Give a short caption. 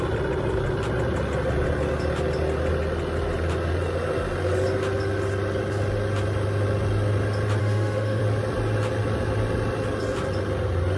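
Small tiller-steered outboard motor on an aluminium jon boat, running steadily with the boat under way.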